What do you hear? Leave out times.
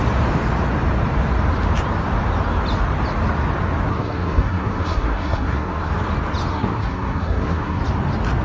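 Steady hum of road traffic, with short high bird chirps scattered throughout.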